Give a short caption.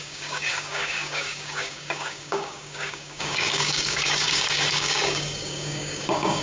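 Wooden spatula stirring and scraping a thick, wet pickle paste in a nonstick kadai, with small irregular scrapes and clicks.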